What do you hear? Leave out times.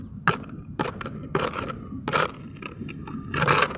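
Thin plastic water bottle with a snake inside, crackling and clicking as it is handled.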